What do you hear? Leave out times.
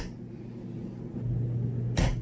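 Sharp clicks and clacks of a swing-top glass jar being shut, its glass lid and metal wire bail clasp snapping closed.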